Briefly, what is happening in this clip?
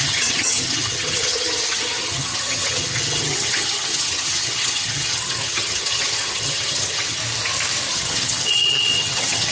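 Cubes of pumpkin frying in hot oil in a metal kadai, a steady sizzle that grows slowly quieter.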